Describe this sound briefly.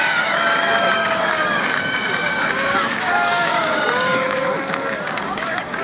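Several voices shouting and calling out on a football pitch, overlapping, with some long drawn-out shouts.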